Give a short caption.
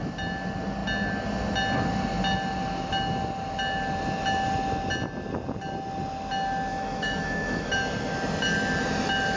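Slow freight train led by BNSF diesel locomotives rolling past.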